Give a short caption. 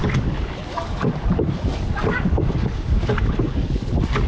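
Dragon boat crew paddling together.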